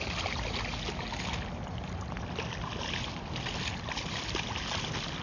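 Shallow water lapping and sloshing steadily at a sandy shoreline, with light splashing in the shallows.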